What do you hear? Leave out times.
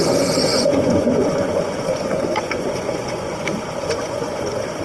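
Scuba diver breathing through a regulator underwater.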